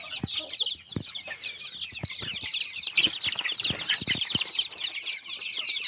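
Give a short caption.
A flock of young broiler chickens peeping continuously, many high chirps overlapping into one dense chatter that swells louder in places.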